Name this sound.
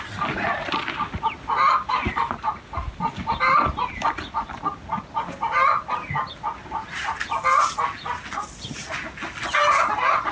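chicken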